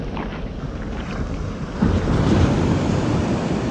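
Sea surf washing on the beach, with a wave surging in louder about two seconds in, and wind buffeting the microphone.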